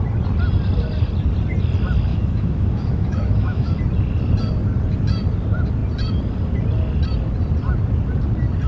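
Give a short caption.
Birds calling over a steady low rumble of wind and water.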